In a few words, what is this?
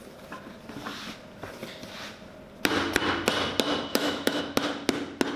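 hammer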